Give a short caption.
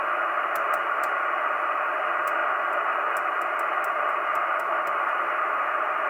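Cybernet Beta 1000 FM CB radio's speaker giving steady, even receiver hiss with the squelch open: no station is heard on any channel. Faint scattered clicks come as the channel switch is turned.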